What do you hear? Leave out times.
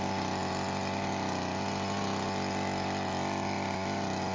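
Small petrol-engined mini tiller running steadily as its tines work the soil between the beds.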